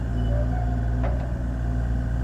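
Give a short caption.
Bobcat E35i mini excavator's Kubota three-cylinder diesel running steadily while the arm and bucket are worked.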